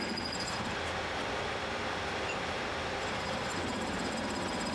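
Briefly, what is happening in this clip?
Manual metal-turning lathe running and cutting steel: a continuous rattling machine noise with steady high whining tones from the cut.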